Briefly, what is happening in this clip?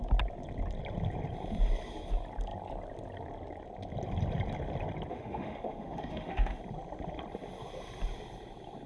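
Scuba breathing heard underwater through a regulator.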